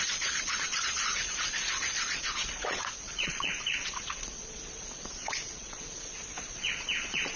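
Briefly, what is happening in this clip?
Water splashing and sloshing in spells as a flat stone is scrubbed and rinsed by hand in the shallows of a river, with gaps where the washing pauses.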